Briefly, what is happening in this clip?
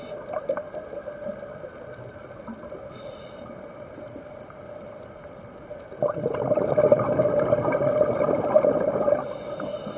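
Scuba diver breathing through a regulator underwater.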